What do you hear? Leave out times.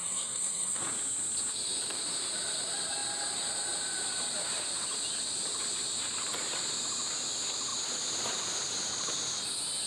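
Insects droning loudly and steadily at a high pitch, the drone shifting in pitch a few times.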